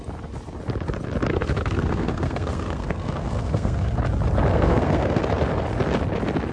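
Wind buffeting the microphone over the running of a boat's outboard motor and water rushing past the hull as the boat travels at speed. It gets louder about half a second in.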